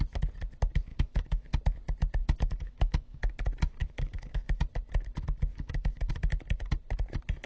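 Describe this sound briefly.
Continuous typing on a GAS67 Whisper mechanical keyboard with Gazzew Bobagum silent switches and o-ringed PBT keycaps, dampened inside with cork, foam and an IXPE sheet.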